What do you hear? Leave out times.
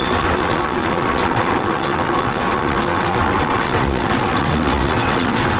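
Zecca–Righi funicular car running on its narrow-gauge rails, heard from inside the cab.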